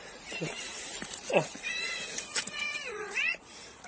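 A domestic cat meowing: two drawn-out meows about two and three seconds in, the second dipping and then rising in pitch, after a couple of shorter calls.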